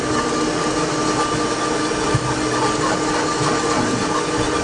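Electric stand mixer running steadily, beating butter, sugar and eggs for a pie-crust dough.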